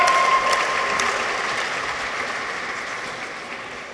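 Audience clapping for a graduate whose name has just been called, loudest at the start and fading away steadily.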